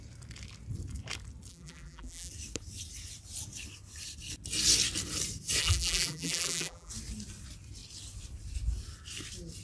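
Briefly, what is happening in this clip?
Hands scraping and rubbing gritty soil, packing it around a metal pot set into a hole in the ground, with small clicks and rustles.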